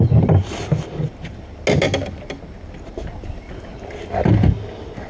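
A landing net holding a small fish knocking and bumping against a metal boat's hull and wooden seat as it is brought aboard. There are a few short thumps in the first second, a cluster of sharp clicks about two seconds in, and the loudest thump about four and a half seconds in.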